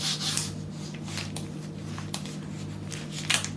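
Soft rustling and light taps of hands handling small toys and plastic containers on a table, with a sharper click near the end, over a faint steady hum.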